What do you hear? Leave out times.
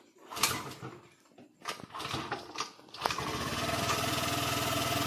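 Motor scooter being kick-started.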